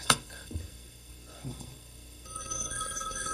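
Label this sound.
telephone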